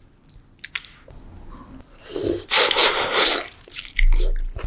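Close-miked wet slurping and squishing of a big bite torn from a slab of soy-marinated raw salmon, with a low thump about four seconds in and chewing clicks starting near the end.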